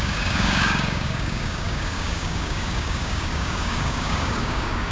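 Road traffic heard from a moving bicycle: cars, motorcycles and trucks passing over a steady low rumble.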